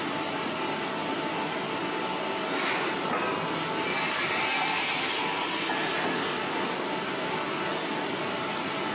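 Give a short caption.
Forging-shop noise as red-hot steel is worked under a heavy forging press.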